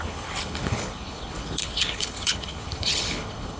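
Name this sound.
archery equipment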